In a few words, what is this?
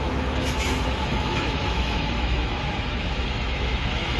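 semi truck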